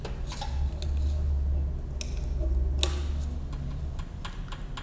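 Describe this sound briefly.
Handling of a stainless steel canister and a stretched balloon-rubber membrane as it is sealed on with a rubber band.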